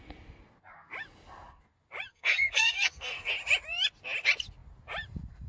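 Magpie calling: a quick run of short, whining calls that slide up and down in pitch, starting about two seconds in after a quieter opening.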